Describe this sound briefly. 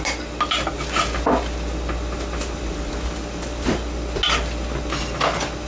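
Irregular knocks and clinks of kitchen pots, lids and tableware as food is served from a tagine and a clay rice pot, with a plastic rice paddle working the rice.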